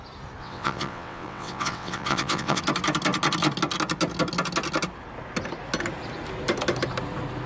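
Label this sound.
tapping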